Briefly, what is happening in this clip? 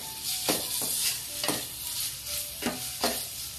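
A metal spatula stirring and scraping a metal pot.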